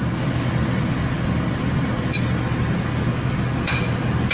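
A metal utensil clinks against a cast-iron skillet three times: about two seconds in, just before four seconds, and loudest near the end, each clink ringing briefly. A steady low hum runs underneath.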